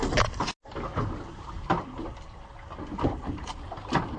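Fishing-boat ambience: a steady low rumble with wind on the microphone and scattered knocks and clatters. The sound cuts out completely for a moment about a second in.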